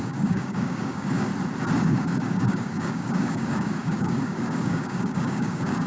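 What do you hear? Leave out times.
Steady low rushing noise with no distinct events.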